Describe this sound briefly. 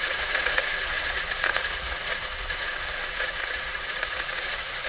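Motorcycle riding along at town speed, heard from a handlebar-mounted camera: steady wind and road noise over a low engine rumble, with small rattling ticks.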